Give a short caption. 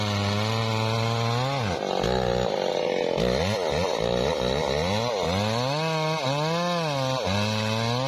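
Stihl chainsaw cutting into a teak trunk, its two-stroke engine note repeatedly dipping and recovering as the chain loads up in the cut.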